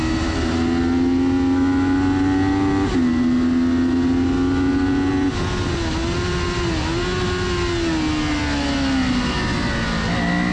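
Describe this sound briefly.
Kawasaki Ninja 400's parallel-twin engine at race revs: the pitch climbs under throttle and drops in a step at each of several upshifts.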